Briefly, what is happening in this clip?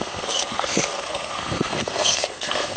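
An electric RC rock crawler, an Axial AX10 with shaft drive, working over rock.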